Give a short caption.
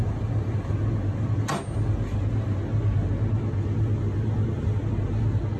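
Steady low machine hum.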